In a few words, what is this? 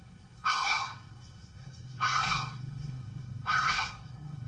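animal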